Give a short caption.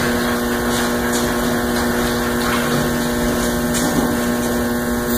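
Steady electrical mains hum, a low even drone, with faint scattered ticks over it.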